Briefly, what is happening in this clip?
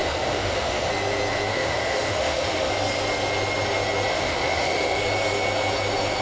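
Hoover CA232 front-loading washing machine spinning: a steady motor and drum noise with a whine that rises slowly in pitch and gets a little louder as the drum gathers speed.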